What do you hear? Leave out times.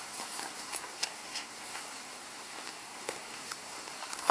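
Hands flexing the rubber of a Type A-14 oxygen mask and pushing an ANB-M-C1 microphone into its recess: irregular rubbing and small sharp clicks.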